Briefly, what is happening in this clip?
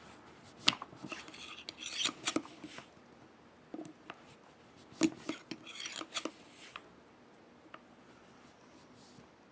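Metal cleaning rod with a cloth patch being pushed in and out of a revolver's cylinder chambers: metal scraping and clicking against the cylinder.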